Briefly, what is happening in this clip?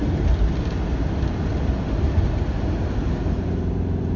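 Motorhome driving at speed, heard from inside the cab: loud, steady engine and road noise.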